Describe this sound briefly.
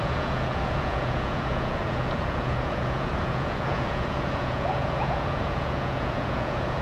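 Steady outdoor city background noise.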